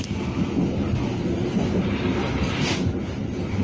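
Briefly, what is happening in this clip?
Passenger train running along the track, heard from inside the coach at an open window: a steady rumble of wheels on the rails, broken by irregular sharp clacks as the wheels cross rail joints.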